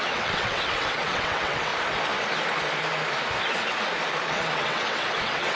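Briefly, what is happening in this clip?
Steady outdoor ambience: an even hiss with a faint low hum underneath and no distinct events.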